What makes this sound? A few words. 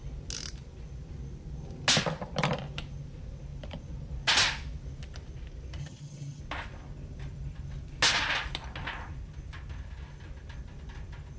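carburetor parts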